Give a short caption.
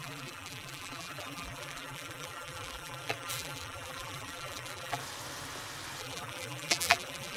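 Diced vegetables sizzling in hot oil in a frying pan: a steady frying hiss, broken by a scattering of sharp clicks from a metal spoon knocking against the pan.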